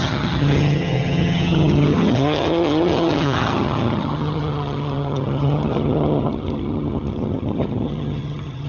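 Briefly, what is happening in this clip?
Exhaust of a BMW M3 G80's twin-turbo inline-six through an R44 performance exhaust, growing louder as the car approaches and passes.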